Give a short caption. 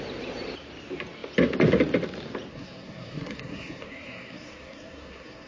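A quick cluster of sharp knocks and clicks from fishing gear handled on a kayak.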